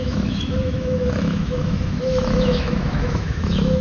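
Domestic cat purring close up while being stroked: a steady low rumble that pauses and picks up again with each breath.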